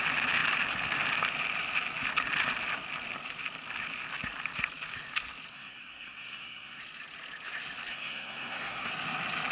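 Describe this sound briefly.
Mountain bike riding fast down a gravel and dirt trail, heard through an action camera's case: a continuous rush of tyre and wind noise with rattling and clicks from the bike.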